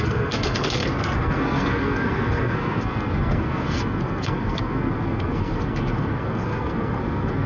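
Steady hum of distant road traffic, with a few light clicks of paper trading cards being flipped through by hand.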